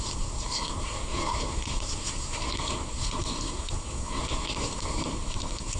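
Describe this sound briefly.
Small hard-plastic parts of a retractable rod strap being handled and fitted together by hand.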